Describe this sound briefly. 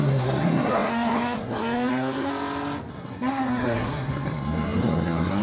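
Engines of old race cars revving hard as they go round the track, their pitch climbing as they accelerate and falling as they ease off.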